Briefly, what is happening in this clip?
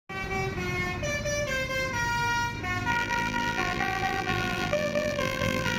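A bus's Basuri telolet horn playing a quick multi-note tune.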